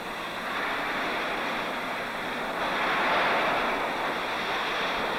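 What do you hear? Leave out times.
Steady rushing hiss.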